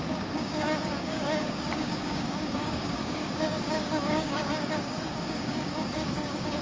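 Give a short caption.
Steady insect buzzing over quiet outdoor ambience.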